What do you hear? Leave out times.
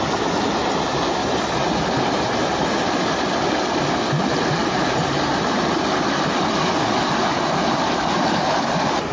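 A woodland stream rushing over rocks in small cascades.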